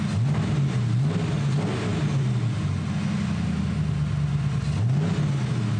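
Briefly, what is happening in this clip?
Engine of a 1940 Ford Tudor with a Holley carburetor being blipped several times, its pitch rising and falling.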